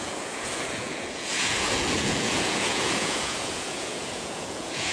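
Steady rush of wind and sea water at a boat, swelling louder about one and a half seconds in and again near the end.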